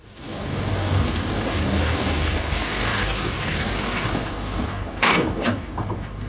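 A van's engine running steadily under street noise, with a sharp clatter about five seconds in and another near the end.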